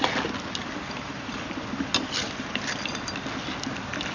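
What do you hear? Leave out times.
Crabs in coconut-milk gravy cooking in a wok: a steady hiss of the heating liquid, with scattered sharp clicks and scrapes of the spatula against the crab shells and the pan.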